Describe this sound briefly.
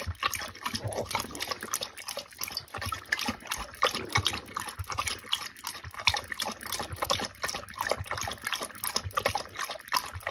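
Dog lapping water from a stainless steel bowl: quick, steady, repeated wet laps and splashes of the tongue against the water and the metal bowl.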